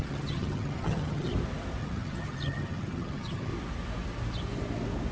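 Second-generation Acura NSX's twin-turbo V6 idling with a steady low rumble, with one sharp thump about a second in.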